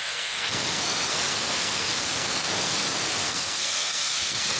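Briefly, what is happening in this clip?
Steam hissing steadily from the front of a Bulleid Battle of Britain class steam locomotive, with two short breaks.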